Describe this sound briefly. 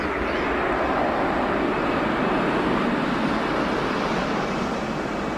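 Twin jet engines of a Boeing 777 freighter running as it taxis toward the runway.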